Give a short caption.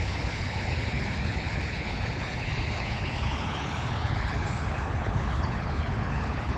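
Outdoor ambience: wind on the microphone.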